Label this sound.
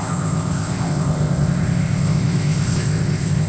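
vehicle engine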